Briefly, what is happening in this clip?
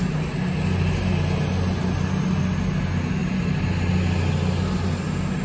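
Class 222 Meridian diesel multiple unit's underfloor diesel engines running under power. They rev up.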